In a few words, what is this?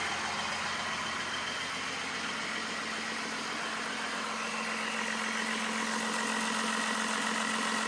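diesel engine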